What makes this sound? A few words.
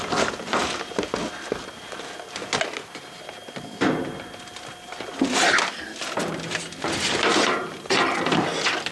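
knocking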